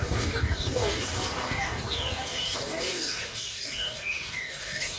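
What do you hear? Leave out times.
Many caged birds chirping over one another, a dense run of short high calls.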